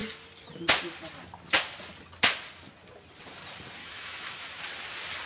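A stick beating a heap of dried bean plants to thresh out the beans: four sharp whacks a little under a second apart, then dry stalks and pods rustling as the heap is handled.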